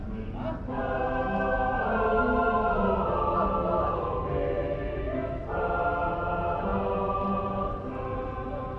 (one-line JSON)
{"title": "windows open, Franciscan Monastery, Maribor - choir", "date": "2014-06-27 20:45:00", "description": "evening ambience, rehearsal", "latitude": "46.56", "longitude": "15.65", "altitude": "275", "timezone": "Europe/Ljubljana"}